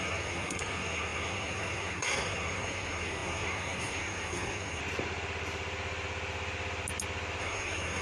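Small engine running steadily at idle with an even low pulse. A sharp metallic knock comes about two seconds in, and two quick clicks close together near the end.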